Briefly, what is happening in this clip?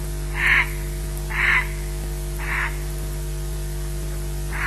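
Corvids cawing.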